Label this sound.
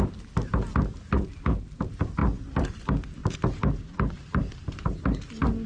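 drum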